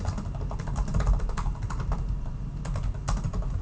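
Typing on a computer keyboard: a quick run of key clicks, thinning out briefly past the middle before picking up again.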